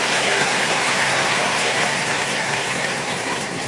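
A large congregation applauding, the clapping gradually dying down toward the end.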